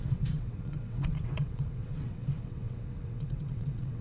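A few scattered light clicks of computer keys, irregularly spaced.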